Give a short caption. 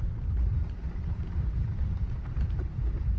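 Wind buffeting a bike-mounted action camera's microphone and tyre rumble from a bicycle riding along, a steady low rumble with scattered small ticks and clicks.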